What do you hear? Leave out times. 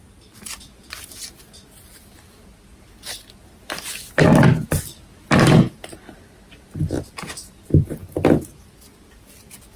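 Paper and art markers handled on a craft table: scattered short rustles, taps and scrapes.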